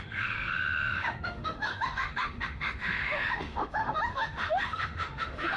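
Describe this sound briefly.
Chickens squawking and clucking in many short, repeated calls, with a few longer cries.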